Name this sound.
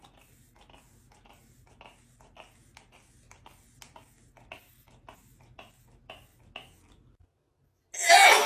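spray bottle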